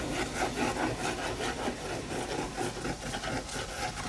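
The tip of a glue bottle rubbing back and forth over paper, spreading a layer of glue in faint, quick repeated scratchy strokes.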